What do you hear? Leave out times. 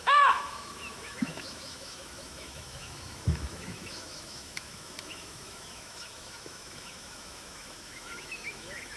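Birds calling.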